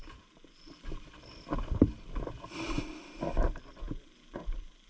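Irregular muffled thumps and rustling from a body-worn action camera while its wearer walks: footsteps and handling knocks carried through the mount. A short hissing rustle comes about three seconds in.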